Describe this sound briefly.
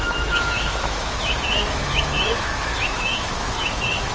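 Outdoor ambience after a brief dropout: steady background noise.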